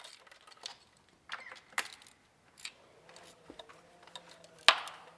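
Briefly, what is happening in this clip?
Hand tools clicking and clinking against metal engine parts, in irregular sharp knocks and taps, as parts are fitted and bolted onto the top of the engine.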